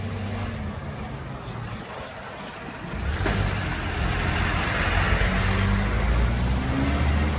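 A motor vehicle's engine running in the street, growing louder with tyre noise about halfway through as it passes close by.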